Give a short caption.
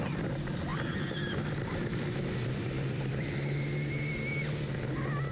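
Go-kart's small gasoline engine running steadily under way, with three high, drawn-out squeals from a child passenger.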